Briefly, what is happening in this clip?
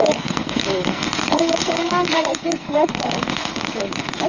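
A ground fountain firework spraying sparks, with a dense, irregular crackle of sharp little pops throughout.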